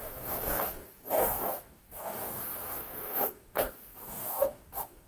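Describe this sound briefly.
A hairbrush drawn through damp, towel-dried hair in quick repeated strokes, a soft rasping rub with each stroke, as the hair is detangled.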